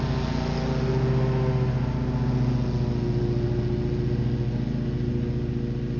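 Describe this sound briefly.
Wright Stander stand-on commercial mower running at full throttle while cutting grass.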